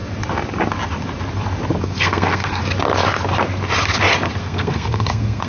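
Page of a picture book turned by hand: a run of crisp paper crackles and rustles, thickest about one and a half to three and a half seconds in.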